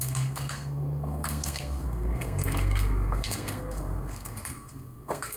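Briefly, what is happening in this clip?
Homemade pink glitter slime squeezed and kneaded between the hands, giving a run of sticky clicks and pops.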